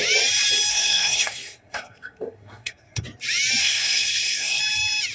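Pen-style electric precision screwdriver running twice, each run about one and a half seconds, driving the tiny screws of a phone's mid-frame plate. Its high whine rises as the motor spins up and drops as it stops.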